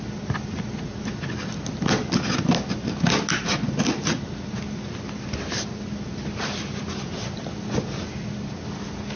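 Scissors cutting and scraping at packing tape on a cardboard shipping box: a quick cluster of sharp snips and clicks between about one and a half and four and a half seconds in, then a few scattered taps as the box is handled.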